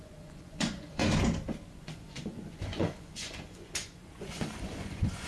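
Scattered knocks and thuds, one sharp, loud knock about half a second in and fainter ones after, with a soft hiss near the end.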